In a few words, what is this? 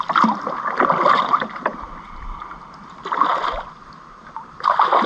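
water splashing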